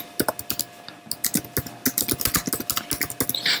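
Typing on a computer keyboard: a string of quick, irregular key clicks. There is a short break about a second in, then a faster, denser run of keystrokes.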